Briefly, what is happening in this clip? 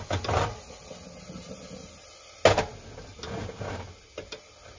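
Chicken and new potatoes sizzling in a hot, hinged, lidded camping frying pan on a gas stove.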